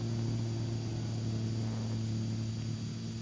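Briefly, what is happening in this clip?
Steady low drone of the aerobatic plane's engine heard inside the cockpit during manoeuvres.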